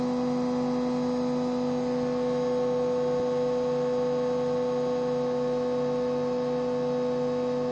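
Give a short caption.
Steady machine hum of an HVAC plant room's running electric pump motors and variable-frequency drives: a constant low tone with a strong overtone an octave above and several fainter steady tones.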